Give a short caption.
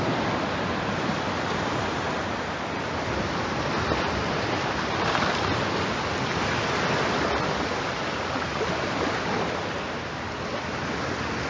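Small waves breaking and washing up a sandy beach.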